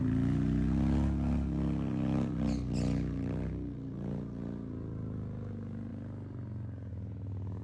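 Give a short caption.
Harley-Davidson V-twin motorcycle revving hard and repeatedly, the pitch climbing and dropping again and again as the rear tyre spins on the asphalt in a smoky burnout.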